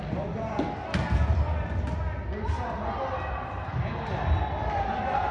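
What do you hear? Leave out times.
Soccer ball impacts echoing in a large indoor field house.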